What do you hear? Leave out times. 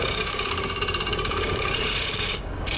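Woodturning lathe running while a tool works the wood, a steady rattling whir with three brief breaks.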